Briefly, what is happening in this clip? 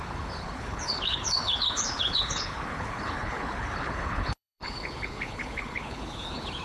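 Songbirds singing and chirping, many short high notes and a few rapid trills, over a steady rush of wind.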